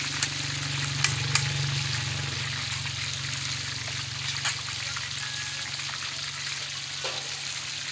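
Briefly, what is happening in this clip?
Fish pieces deep-frying in a karahi of hot oil.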